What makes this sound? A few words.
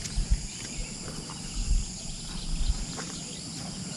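ambience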